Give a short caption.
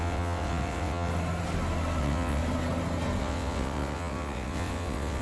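Case IH tractor's diesel engine running steadily under load, pulling a reversible plough through the soil, with a deep, even hum.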